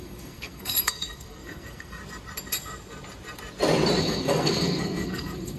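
Steel tooling parts of a spiral tubeformer clinking and knocking together as the forming head and knife are handled, a few sharp clicks about a second in. Past the middle a louder rough noise sets in suddenly and fades over about two seconds.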